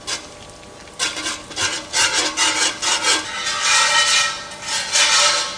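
Wire whisk scraping around the inside of a cast iron skillet in quick repeated strokes, about three a second, starting a little over half a second in, as cold butter is whisked into a pan sauce.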